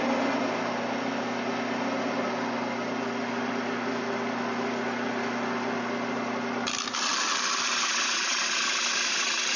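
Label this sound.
wood lathe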